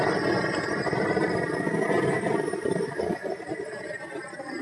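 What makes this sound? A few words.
blowtorch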